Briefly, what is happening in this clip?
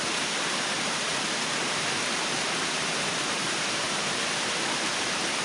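Steady, even rush of falling water from Kiyomizu Falls (Tamasudare Falls), a narrow waterfall down a wooded cliff.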